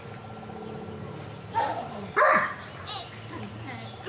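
Flat-coated retriever barking once, loudly and briefly, about two and a half seconds in, with a softer sound just before it.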